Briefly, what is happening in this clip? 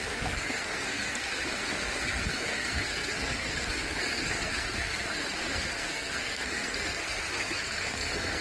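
Shallow stream running steadily over rocks.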